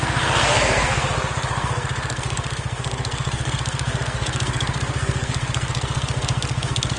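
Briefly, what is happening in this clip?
Motorcycle engine idling with a steady, fast low pulse.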